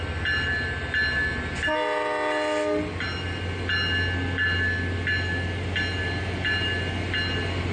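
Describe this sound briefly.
MBTA EMD GP40MC diesel locomotive moving slowly through a grade crossing.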